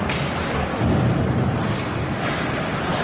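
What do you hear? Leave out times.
Ice hockey play on the rink.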